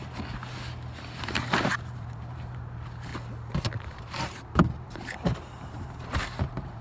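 Handling a boxed item in a fabric shopping bag: rustling and a few light knocks and bumps as the box is moved, the sharpest a little over two-thirds of the way in. A steady low hum underneath stops about halfway.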